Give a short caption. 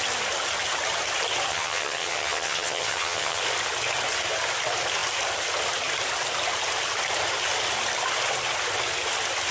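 Steady sound of running water, like a flowing stream, even and unchanging throughout.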